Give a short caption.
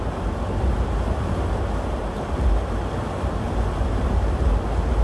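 Steady low rumble of a vehicle driving at highway speed, heard from inside the cabin: engine and tyre noise on a wet, snow-covered road.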